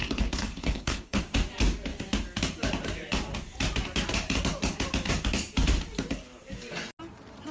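Hands slapping rapidly on the back of a leather couch, many quick, irregular slaps that stop suddenly near the end.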